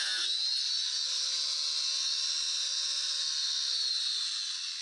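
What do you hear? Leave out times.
Wonder Cut electric angle grinder with a toothed wood-cutting blade, whining at speed while it cuts into a wooden log.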